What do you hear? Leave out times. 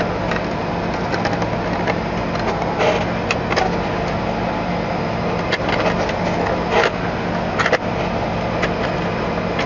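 Metal clinks, taps and light scrapes as the sheet-metal covers of a Hewlett-Packard amplifier cabinet are fitted onto its aluminium frame and screwed down with a screwdriver.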